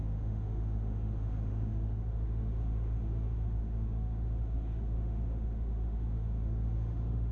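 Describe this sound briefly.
Cessna 172's piston engine and propeller drone steadily in flight, heard from inside the cabin.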